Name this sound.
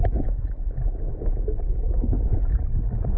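water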